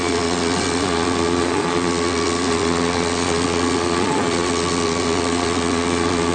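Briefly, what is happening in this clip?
REED XT39 truck-mounted concrete boom pump running under load.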